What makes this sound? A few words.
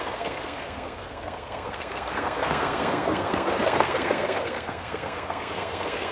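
waves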